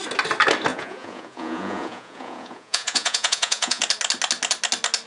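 Handling noise from parts on a workbench, then, about halfway through, a screw being driven down with a rapid, even run of ratcheting clicks, about ten a second, for nearly three seconds.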